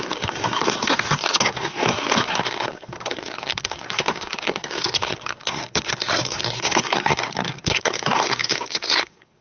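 Crinkling, rustling and tearing of toy packaging as the playset is handled and pulled out of its box: a dense run of small crackles that stops about nine seconds in and comes back more faintly just before the end.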